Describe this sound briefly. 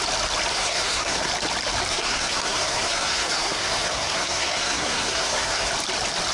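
Small woodland stream trickling steadily along a mossy bank, with many small drips and splashes scattered through the flow.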